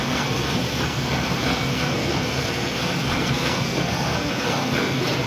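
Belt-driven pulverizer flour mill (atta chakki) running at a steady speed, together with its line-shaft pulleys and drive belt: a loud, even mechanical rumble and hiss.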